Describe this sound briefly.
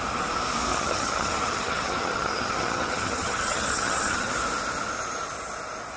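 N700 series Shinkansen train passing at speed, a rushing hiss of wheels and air.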